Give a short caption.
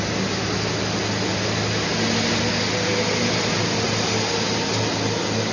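Hong Kong double-decker electric tram running along its tracks, heard from on board: a steady low hum of the traction motors with wheel and track noise.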